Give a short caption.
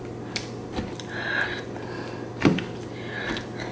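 A fork clicking, tapping and scraping against a clear plastic bowl as it twirls and lifts creamy zucchini noodles and shrimp. It gives a few scattered sharp ticks.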